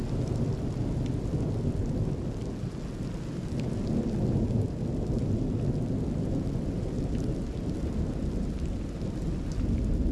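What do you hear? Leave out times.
A long, loud roll of thunder.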